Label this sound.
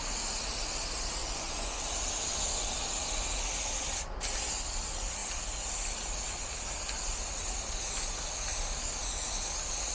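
spray can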